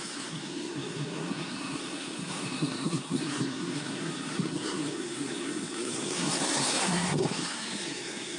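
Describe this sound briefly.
Parrot Anafi quadcopter's propellers and brushless motors whining in a steady, slightly wavering hum as it hovers and flies low.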